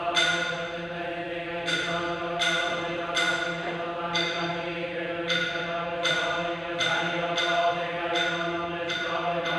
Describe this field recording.
Buddhist monks doing their chants in a temple. (roland r-07)